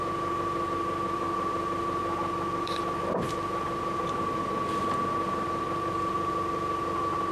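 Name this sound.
machine hum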